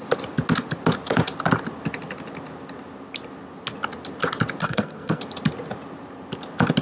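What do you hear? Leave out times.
Typing on a computer keyboard: quick runs of key clicks in irregular bursts, broken by short pauses, as a couple of lines of text are typed.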